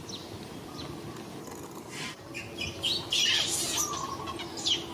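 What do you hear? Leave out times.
High-pitched animal calls: a series of short, falling chirps.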